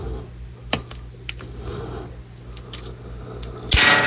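Light clicks of a plastic model-kit chimney piece being trimmed and handled, then one sharp plastic snap near the end that rings briefly and fades.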